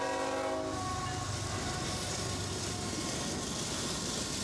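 A diesel locomotive's multi-note horn chord, cut off about a second in, then the loud steady rumble of a freight train rolling past.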